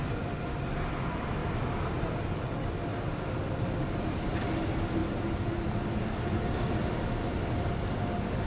The Squaire, Frankfurt (Main) Flughafen - walking in the hall
Frankfurt airport, the Squaire business area, walking through the hall down to the ICE station
(Sony PCM D50, Primo EM172)
19 July 2019, 16:50